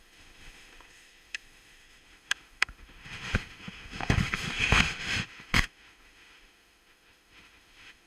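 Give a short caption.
Skis running through chopped-up off-piste powder snow: a hissing scrape of snow with several sharp clicks and knocks.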